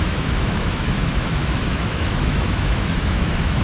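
Steady wind noise: a low, uneven rumble of wind buffeting the microphone under an even hiss.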